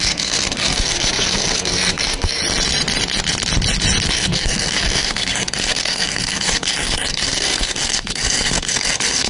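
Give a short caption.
Stick welding arc crackling and sizzling steadily while a horizontal fillet weld is run on rusty steel plate, with a constant stream of tiny spatter pops.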